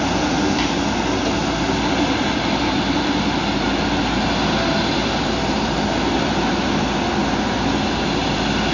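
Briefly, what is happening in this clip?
JCB 3DX backhoe loader's diesel engine running steadily at working speed.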